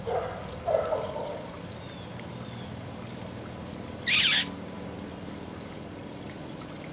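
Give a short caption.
Month-old Sarplaninac puppies whimpering in a few short, high-pitched calls over steady outdoor background noise.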